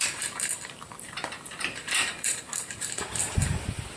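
Toy poodle eating from its food bowl: scattered sharp clicks and crunches of food against the bowl, with a low dull thump near the end.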